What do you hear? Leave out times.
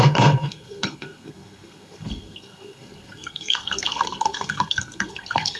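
Lemon juice concentrate dripping and trickling through a plastic sieve into a glass bowl as the pulp is strained out.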